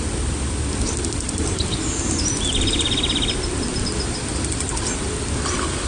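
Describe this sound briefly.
Outdoor ambience: a steady low rumble.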